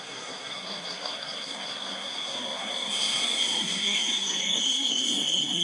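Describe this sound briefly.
Electric multiple unit passing close alongside a station platform: rumble of the coaches with a steady high-pitched squeal from the train, growing louder as it draws level.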